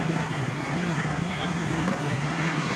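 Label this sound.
motorcycle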